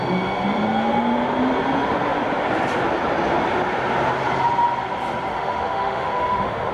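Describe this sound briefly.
Two-car Kinki Sharyo light rail train accelerating away from the station: the traction motors whine, rising in pitch, over the rumble of the wheels on the rails.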